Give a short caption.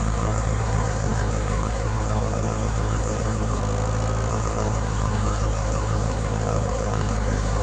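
Tractor engine running steadily at constant speed under the load of ploughing heavy ground, a deep even hum with no change in pitch. The recording is rough and distorted.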